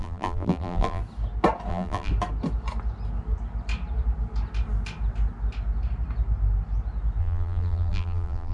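Scattered sharp clicks and light taps, quick and frequent for the first three seconds and sparser afterwards, over a low steady hum.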